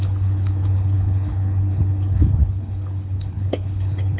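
Scattered small clicks and taps of eating at a plate: fingers and a metal fork working through saucy chicken and noodles on a ceramic plate, with a soft thump about halfway. A steady low hum runs underneath.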